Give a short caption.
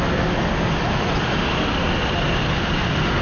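Steady road noise from riding through dense motorbike traffic on a city street: small engines running and wind buffeting the microphone.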